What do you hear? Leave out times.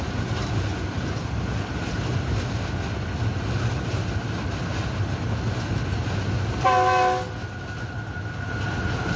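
Diesel locomotive running along the line with a steady low rumble, sounding its multi-tone horn.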